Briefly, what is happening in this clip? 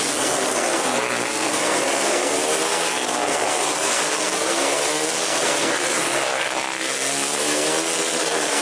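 Four-stroke 150 cc underbone racing motorcycles passing at full throttle, several engines at once, their pitch rising and falling again and again as the bikes accelerate, shift gears and brake for the corner.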